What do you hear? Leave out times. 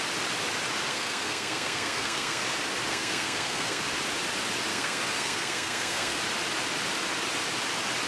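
Waterfall and rapids rushing, a steady, even noise of falling water.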